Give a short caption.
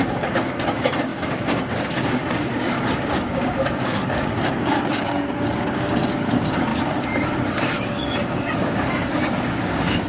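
Caterpillar 312C hydraulic excavator tracking over dirt: its diesel engine running steadily under a constant clatter of steel track links, with many quick clanks and knocks.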